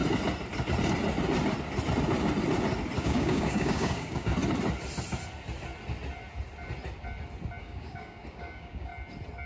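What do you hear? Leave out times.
Japanese level-crossing alarm ringing steadily while a Tobu line train rolls over the crossing.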